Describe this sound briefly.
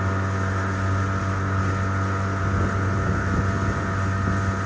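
A Gheenoe's outboard motor running underway at a steady speed, with a steady drone.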